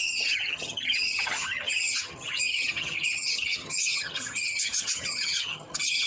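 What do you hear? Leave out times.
A flock of budgerigars chirping and chattering without a break, many quick calls overlapping. A low rumble sits underneath now and then in the first two-thirds.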